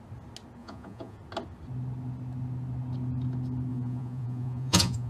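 Light clicks and taps of pliers and a soldering iron working at the eyelets of a vintage amp's capacitor board, with one louder, sharp click near the end. A steady low hum comes in a little over one and a half seconds in.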